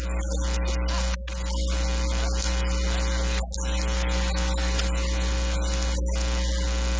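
A steady low hum with a faint high whine over it, dipping briefly a couple of times.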